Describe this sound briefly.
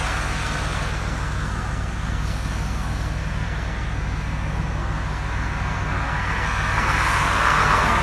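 Steady low drone of an M62 diesel locomotive's two-stroke V12 engine running slow during shunting, with several brief swells of rushing noise.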